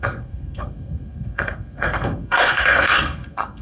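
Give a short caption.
Plastic Dog Brick treat puzzle clicking and tapping as a puppy noses its sliding and lifting pieces to get at the kibble.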